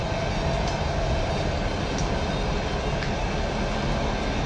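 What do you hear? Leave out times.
Subway train running, heard from inside the carriage: a steady low rumble of wheels on track with a faint steady whine and occasional small clicks and rattles.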